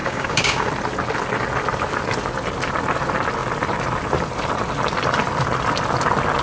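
Chicken and green papaya broth boiling hard in a pot, bubbling and crackling steadily, with a few light knocks.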